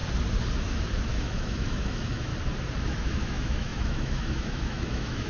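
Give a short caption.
Steady city street traffic noise: cars and other road vehicles passing.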